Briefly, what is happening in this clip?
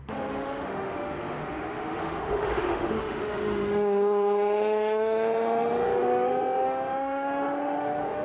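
An engine-swapped Nissan Silvia accelerates away, its engine note rising steadily through the rev range.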